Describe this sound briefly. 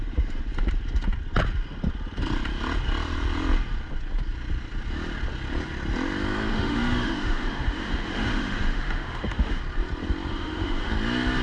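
Enduro dirt bike engine revving up and down as it is ridden hard over a rough, rocky trail.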